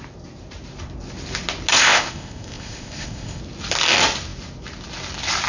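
Bubble wrap being handled and pulled open by hand, rustling and crinkling, with two louder crinkles about one and a half and three and a half seconds in.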